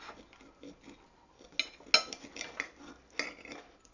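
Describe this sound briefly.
Knives and forks clinking and scraping on dinner plates as two people eat: irregular small clicks, with a few sharper clinks.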